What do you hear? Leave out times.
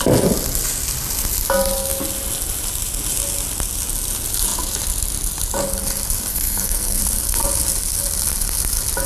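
Vermicelli and whole spices toasting in hot oil in an enamelled cast-iron pot, sizzling steadily as a wooden spoon stirs and scrapes through them, the noodles turning golden.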